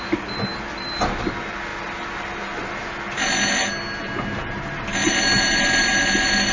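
Tram's electric warning bell rung twice, a short ring of about half a second and then a longer ring of nearly two seconds, warning a pedestrian crossing the track just ahead.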